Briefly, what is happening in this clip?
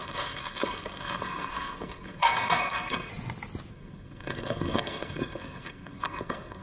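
Thin plastic wrapping bag crinkling and rustling in the hands.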